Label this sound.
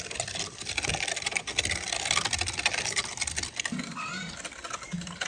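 meat grinder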